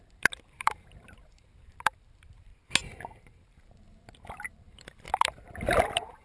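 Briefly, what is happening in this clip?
Underwater water noise heard through an action camera's housing: a low murmur broken by scattered sharp clicks and several swelling gurgles of bubbles.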